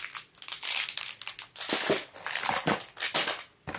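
Plastic packaging bags crinkling in irregular bursts as small bagged toy parts are handled and pulled out of a cardboard box.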